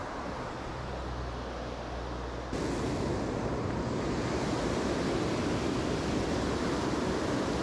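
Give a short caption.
Fast, shallow mountain river rushing over boulders and stones.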